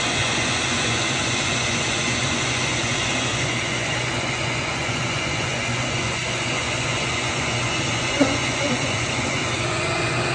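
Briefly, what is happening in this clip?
Honeybee colony buzzing, a steady drone with one held pitch, from bees massed on exposed comb in an opened irrigation valve box.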